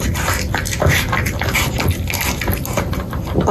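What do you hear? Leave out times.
Two-month-old Boston terrier puppy eating kibble from a bowl: a continuous run of small, irregular clicks and crunches from chewing and from food against the bowl.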